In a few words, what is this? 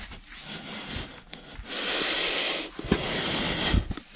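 breathing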